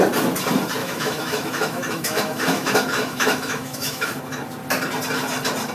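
Clatter of dishes and metal utensils, with many short clinks and knocks over a steady low hum.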